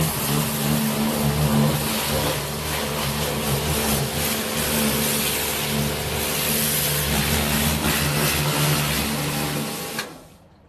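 Pressure washer running: a steady pump motor hum under the hiss of the water jet blasting wet patio paving. The sound falls away near the end.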